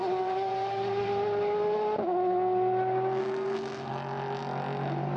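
Car engine pulling through the gears: a steady, high engine note that rises slowly and drops at an upshift about a third of half a second in, then again about two seconds in.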